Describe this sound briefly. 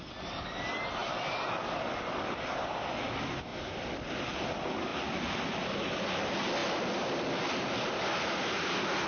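AV-8 Harrier's Pegasus vectored-thrust turbofan running at high power.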